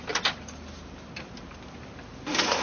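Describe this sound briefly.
Steady low hum of an idling vehicle engine.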